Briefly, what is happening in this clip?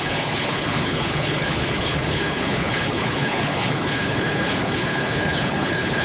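Steady, loud roar of a very large oil tanker's engine room, its machinery running together.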